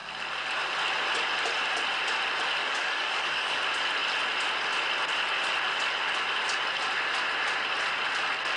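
A large audience applauding, the clapping swelling over the first second and then holding steady and loud.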